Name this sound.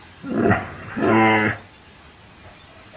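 bear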